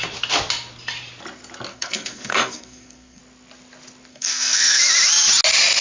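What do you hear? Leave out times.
A few knocks and rustles as the clamped wood is handled, a sharp click.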